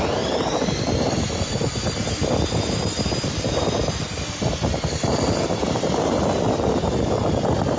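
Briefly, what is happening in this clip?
Clear plastic wrapping on a portable power station crinkling and rustling as it is handled.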